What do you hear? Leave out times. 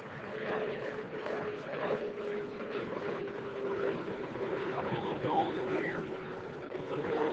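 Aircraft engine drone passing overhead, a steady hum that slowly falls in pitch.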